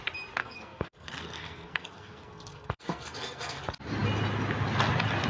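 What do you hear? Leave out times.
Coins and small items clinking on a hard store checkout counter, a few sharp ticks over background noise.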